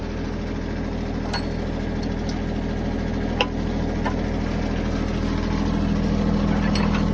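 Branson 2610H tractor's three-cylinder diesel engine idling steadily, with a few sharp metal clicks, the loudest about three and a half seconds in, as the pin on the BH100 backhoe is pulled by hand.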